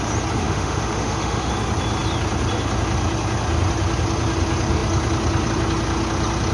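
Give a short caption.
A vehicle engine idling steadily under an even background hiss.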